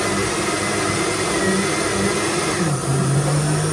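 Countertop blender motor running steadily as it blends a drink in its glass jar. About three seconds in, its hum drops in pitch and it runs on lower.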